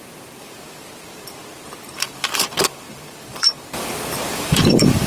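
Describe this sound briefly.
Light glass-and-metal clinks and taps as a clear glass lamp shade is handled and seated onto the brass fitting of a table lamp around a filament bulb.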